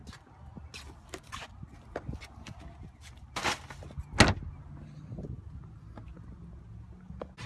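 Clatter and knocks from plastic wheelie trash bins as rubbish goes in and the lid is handled, with one sharp bang about four and a half seconds in, the loudest sound.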